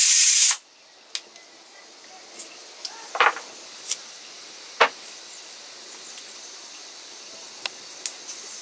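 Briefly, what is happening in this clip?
Pressure cooker on a wood fire venting steam.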